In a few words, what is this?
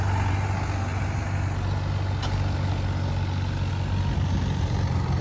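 tractor engine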